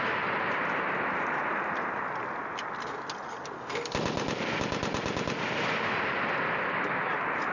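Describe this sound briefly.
Belt-fed machine guns, among them an M2 Browning .50 caliber heavy machine gun, firing repeated short bursts of rapid shots.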